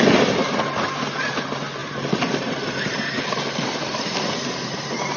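Traxxas X-Maxx electric RC monster truck towing a person on a sled over packed snow, its motor whine and tyre noise fading over the first couple of seconds as it pulls away. Faint irregular knocks and crunches follow.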